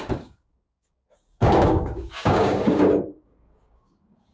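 Aluminium loading ramps being lifted and stowed on the van's floor: a loud clatter at the start, then two longer metal clanks with scraping about one and a half seconds in.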